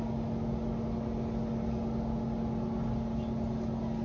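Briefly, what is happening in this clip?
Kawasaki C151 MRT train running in an underground tunnel, heard from inside the carriage.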